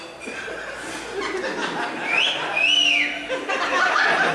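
Audience chuckling and laughing, growing louder, with a two-note wolf whistle about halfway through: a short rising note, then a longer one that rises and falls.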